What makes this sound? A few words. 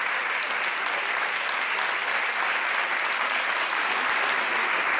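applause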